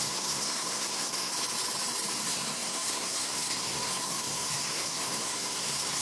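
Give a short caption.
CNC plasma cutter's arc cutting galvanized sheet steel: a loud, steady hiss with a constant high tone.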